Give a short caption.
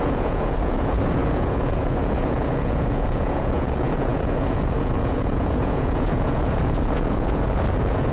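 Steady, loud rumble of an Amtrak passenger train running at speed, heard from inside the car: wheels on rail and the car body, with scattered faint ticks.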